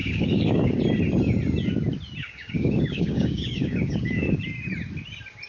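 Many small birds chirping and singing in quick, overlapping calls throughout. Two long stretches of low rumbling noise over the birdsong are the loudest sound.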